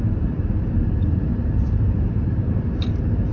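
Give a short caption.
Steady road and engine rumble of a car driving at speed, heard from inside the cabin, with a few faint clicks scattered through it.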